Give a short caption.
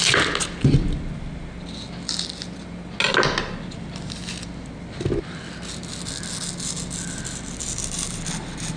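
Chef's knife cutting a peeled chayote on a cutting board.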